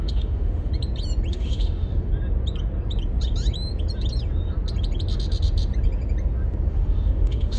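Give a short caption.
European goldfinch singing in quick, high, twittering phrases, repeated several times with short pauses between them, over a steady low rumble.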